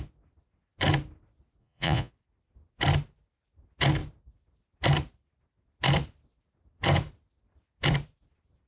Sound effects > Objects / House appliances
Wall clock MKE600 Denoised
Subject : A home wall-clock ticking away. A denoised version Date YMD : 2025 July 12 Location : Albi 81000 Tarn Occitanie France. Sennheiser MKE600 P48, no filter.
wall-clock, processed, Tascam, tick, time, tick-tock, ticking, clock, Sennheiser, round-clock, FR-AV2, MKE600